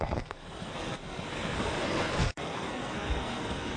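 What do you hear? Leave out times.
Whitewater rapids rushing steadily around a creek kayak.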